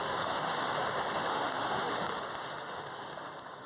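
Audience applauding, rising sharply at the start and dying away toward the end.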